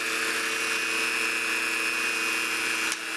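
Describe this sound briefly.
A Dremel rotary tool's abrasive cutoff wheel grinding through a steel rod turning in a Sherline mini lathe, with both motors running at a steady pitch.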